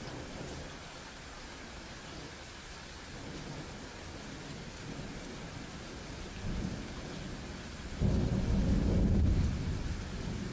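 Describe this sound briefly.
Thunder over steady rain.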